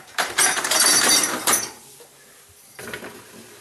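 Dishwasher's lower wire basket pushed in along its rails on its rollers: a knock, then a rattling roll lasting about a second and a half, fading to a few light knocks.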